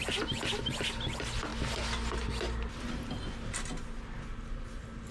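Rapid light clicks and tapping from hands working a cooling-system pressure tester's hose and fittings on the heat exchanger cap. The clicks come thick for about three seconds, then thin out to a few.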